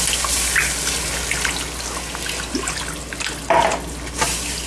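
Gravy sizzling in a frying pan as it is stirred, thinned with beef broth, with scattered small clicks and one sharp clink about three and a half seconds in.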